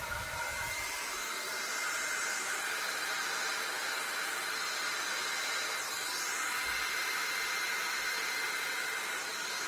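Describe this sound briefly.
Hand-held hair dryer running on high, blowing acrylic pouring paint across a panel: a steady loud whoosh with a thin high whine.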